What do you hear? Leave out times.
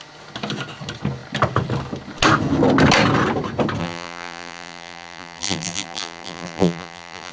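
Knocks and clicks of things being handled in a clothes closet.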